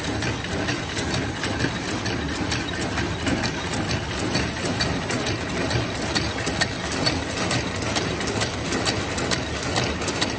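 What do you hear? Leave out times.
Screw-making machine running steadily, its feed levers and cutting mechanism making a rapid, continuous metallic clatter.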